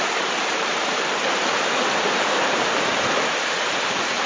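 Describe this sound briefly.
Fast river rushing over rocks in whitewater rapids: a steady, unbroken wash of water.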